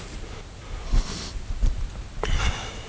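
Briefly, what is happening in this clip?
Wind rumbling on a body-worn camera's microphone, with the hiker's breathing. Two louder rushes of noise stand out.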